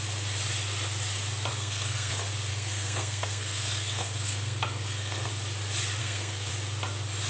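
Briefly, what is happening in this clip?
Shredded cabbage, carrot and onion sizzling in a non-stick wok while a wooden spatula stirs and scrapes them, with many small scraping ticks over a steady low hum.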